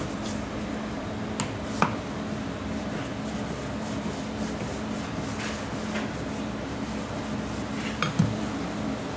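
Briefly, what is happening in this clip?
Kitchen knife slicing thawed bigfin reef squid on a plastic cutting board: scattered sharp clicks and knocks as the blade meets the board.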